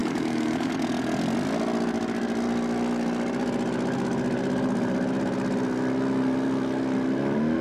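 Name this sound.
boat engine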